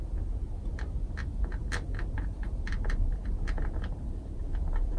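Light, irregular clicks and ticks of a small plastic Loctite bottle and a small metal fitting being handled while thread-locker is applied.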